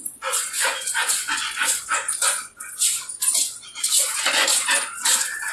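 Pet dog making a string of short, irregular sounds, a few a second.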